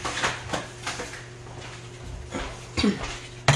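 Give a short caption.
Kitchen clatter: dishes, cutlery and drawers or cupboard doors being handled, a string of irregular knocks and clinks with a few brief hissy rushes, over a steady low hum.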